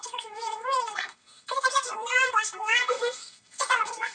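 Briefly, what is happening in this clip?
A high-pitched, wavering voice-like sound in short phrases broken by brief pauses, with no clear words.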